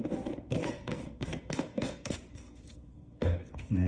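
Light, irregular plastic clicks and taps from handling a plastic powder tub and its lid, then one sharper click a little before the end.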